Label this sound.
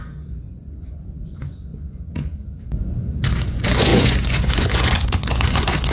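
plastic bag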